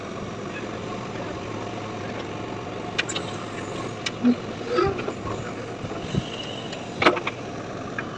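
JCB 3DX backhoe loader's diesel engine running steadily under working load as the backhoe digs soil, with several sharp knocks from the bucket and arm.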